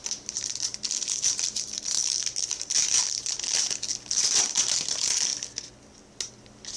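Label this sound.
card pack wrapper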